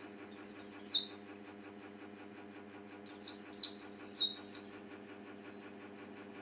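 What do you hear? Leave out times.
Oriental white-eye singing.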